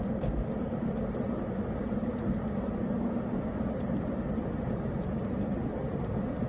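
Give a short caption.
Car running on the road, heard from inside the cabin: a steady low engine hum with road and tyre rumble, and a few faint ticks.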